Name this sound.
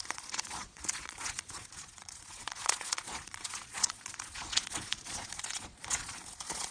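slime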